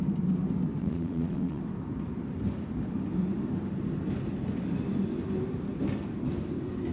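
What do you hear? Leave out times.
Hong Kong double-decker electric tram running along its track, heard from on board.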